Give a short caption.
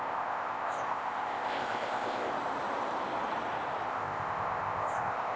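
Steady outdoor background rushing noise with a few faint, short high chirps.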